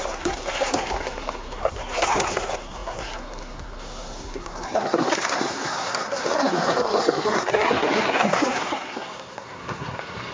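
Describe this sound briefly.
Water splashing and sloshing in several surges at the water's edge.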